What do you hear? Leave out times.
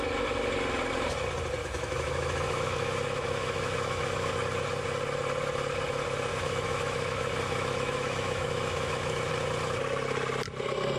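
Yamaha 20 hp two-stroke outboard running steadily on a garden-hose flush attachment, test-run on its freshly rebuilt fuel pump.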